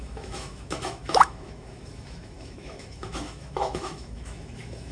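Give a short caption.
A person eating instant cup noodles: scattered wet mouth sounds, smacks and chewing.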